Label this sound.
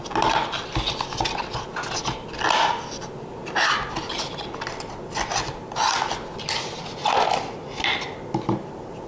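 cellophane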